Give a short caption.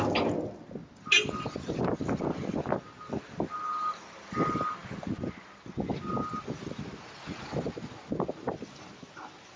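Crushed limestone being loaded by a diesel wheel loader into a steel dump trailer.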